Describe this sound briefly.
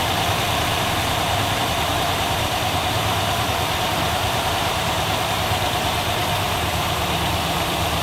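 Rover P6 engine idling steadily while its carburettor mixture is being set with a screwdriver.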